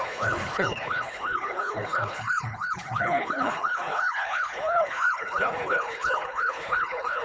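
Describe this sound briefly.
Ambulance siren sounding in a fast yelp.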